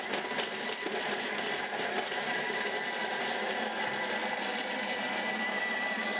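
Thermomix food processor's blade chopping ginger, onion and garlic at high speed: a loud, steady whir with a thin high whine on top. It stops abruptly near the end.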